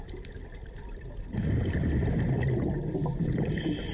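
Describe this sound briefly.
Scuba diver breathing through a regulator, heard underwater.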